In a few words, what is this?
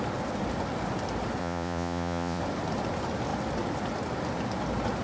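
rain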